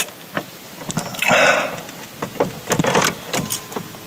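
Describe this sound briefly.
Car keys jangling with a few faint clicks as the ignition key of a 2004 Volkswagen Jetta TDI is put in and turned to on, amid brief rustling; the engine is not yet running.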